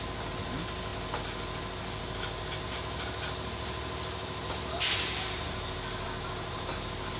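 Steady machine hum, with a few faint ticks and a single metallic clank about four and a half seconds in as a steel support bracket is handled on a metal bar of an elevator door sill.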